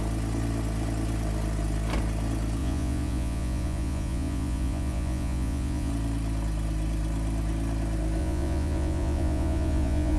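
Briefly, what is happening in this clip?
Porsche Cayman S flat-six engine idling steadily, heard close to the rear of the car.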